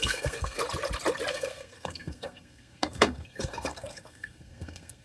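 Water pouring from a plastic jug into a metal pot, a steady splashing rush for about two seconds, then quieter, with a single sharp knock about three seconds in.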